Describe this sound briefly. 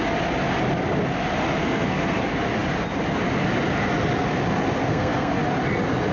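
Tokyo Metro 05 series chopper-control train running, heard inside the passenger car: a steady rumble of wheels and running gear with faint level whining tones from the high-frequency chopper control and traction motors.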